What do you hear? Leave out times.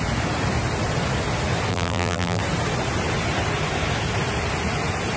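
Floodwater rushing through a street: a steady, even rush of noise.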